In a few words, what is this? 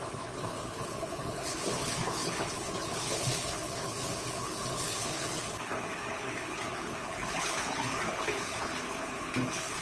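water tap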